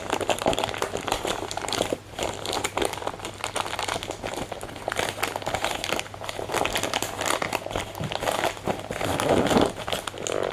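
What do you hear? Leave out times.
Plastic poly mailer bag being crinkled and torn open by hand. A few short rustles come first.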